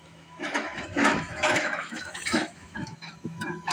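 Tracked excavator at work on a demolition: a low steady engine hum under an irregular clatter of knocks and rattles from about half a second in, as concrete rubble is broken and shifted.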